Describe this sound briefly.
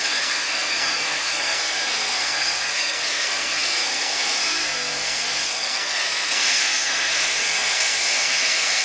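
Table saw ripping a long strip of dark hardwood.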